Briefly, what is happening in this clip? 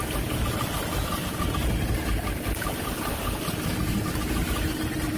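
A small fishing boat's engine running steadily while the boat moves through the sea, with water rushing along the hull.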